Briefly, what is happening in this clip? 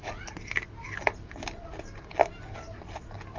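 Close-miked crunching and chewing of round crisp biscuits.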